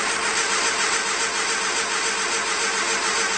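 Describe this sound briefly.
A click.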